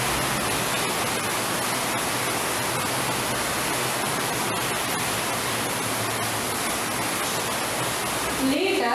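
Steady hiss of background room noise with no distinct events. A woman's voice starts speaking about eight seconds in.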